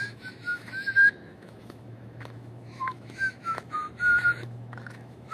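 A person whistling through the lips: a wandering run of short notes around one pitch with breathy air noise, in three phrases with short pauses between.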